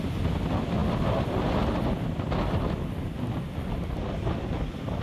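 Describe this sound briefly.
Gusty wind buffeting the microphone, with the rush of rough storm surf breaking on the beach underneath.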